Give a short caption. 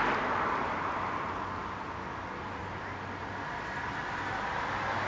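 Vintage tram running slowly toward the listener on a grass-covered track, its running noise mixed with faint whining tones.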